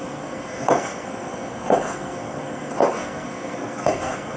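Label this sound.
knife chopping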